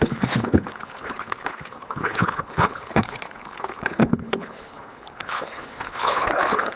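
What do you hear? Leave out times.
Handling noises from gloved hands packing insulation back into a water meter box: scattered scrapes, rustles and light knocks of foil-faced pad, styrofoam and plastic.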